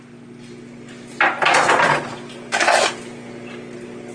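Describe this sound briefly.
Kitchen knife cutting onion and garlic on a wooden cutting board.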